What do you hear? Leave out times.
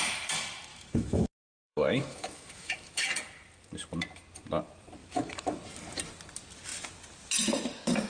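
Metal tools and steel parts clinking and clattering while a socket wrench on a long extension bar works the bolts off a Land Rover front axle swivel housing.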